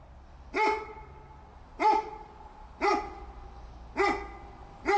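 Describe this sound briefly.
A dog barking over and over, sometimes a single bark and sometimes a quick run of two to four barks, with short pauses between.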